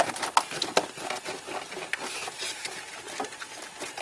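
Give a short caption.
Irregular light clicks, ticks and rustling from hands handling and wiggling wiring and plastic harness loom.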